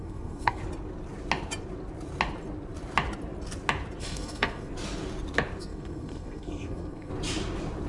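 Chef's knife chopping sponge cake into cubes, the blade tapping sharply on the cutting board roughly every three-quarters of a second, with soft scraping between cuts. The taps pause for about two seconds near the end, then come twice in quick succession.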